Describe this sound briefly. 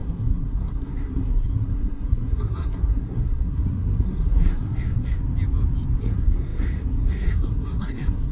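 Steady engine and road rumble inside the cabin of a moving passenger van, with a constant low hum beneath a man's talking.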